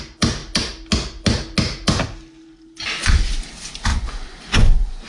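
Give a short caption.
Hammer striking a punch and the steel CV joint cap on a car driveshaft to knock the cap loose: a few sharp metallic taps.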